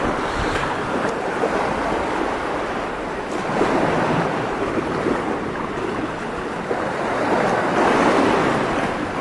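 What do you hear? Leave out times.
Small sea waves washing onto a sandy beach.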